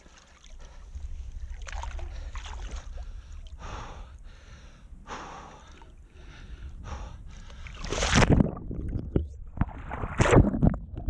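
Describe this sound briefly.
Swimming in open water, heard from a camera that dips in and out of the lake.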